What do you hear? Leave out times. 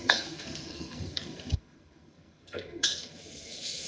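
Sliced onions sizzling in hot oil in a metal wok.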